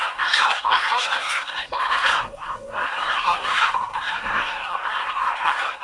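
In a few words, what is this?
goose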